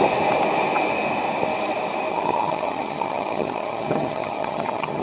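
Stadler Flirt 3 electric multiple unit (ED160) pulling away, its running noise fading as it recedes, with a steady high whine over the rumble.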